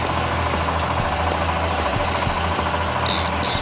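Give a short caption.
A boat's engine running steadily with a low hum.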